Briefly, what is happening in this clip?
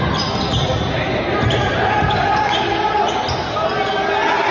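A basketball being dribbled on a hardwood gym floor during a fast break, the bounces echoing in the gym, with players and spectators shouting over them.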